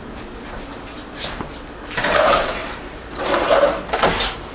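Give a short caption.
Hands pressing and patting a ball of pie pastry dough on a floured wooden tabletop: irregular knocks and scuffs.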